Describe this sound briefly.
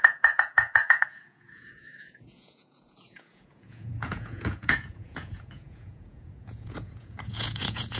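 Toy plastic fruits and vegetables being handled and cut with a plastic knife on a plastic cutting board: scattered sharp plastic clicks and knocks.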